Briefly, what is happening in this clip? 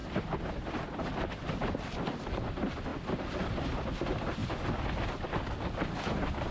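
Strong wind buffeting an action camera's microphone on a windsurf rig under way, with the board hissing and slapping over choppy water in a steady stream of small knocks.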